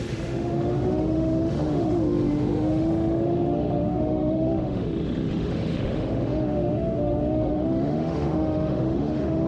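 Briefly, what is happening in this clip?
Onboard sound of a small single-cylinder four-stroke pit bike engine being ridden hard on a dirt track. Its pitch keeps climbing and dropping as the throttle is opened and closed, with a few longer climbs.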